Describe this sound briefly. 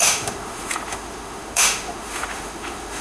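Side cutters snipping off the excess leads of freshly soldered LEDs on a circuit board.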